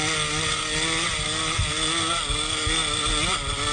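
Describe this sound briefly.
A small automatic two-stroke motocross bike's engine heard on board as it is raced around a dirt track. Its pitch climbs and falls again and again as the throttle is opened and eased off through corners and jumps. Wind rush and knocks from the rough track are also heard.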